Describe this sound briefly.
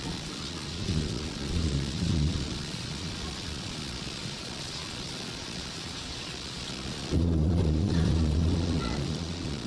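Heavy tropical rain pouring steadily, with thunder.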